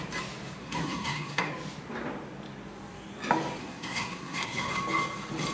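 Wooden spatula stirring cumin seeds and garlic-ginger paste in hot oil in a small karahi, scraping and tapping the pan. There are two sharp knocks against the pan, one about three and a half seconds in and one near the end.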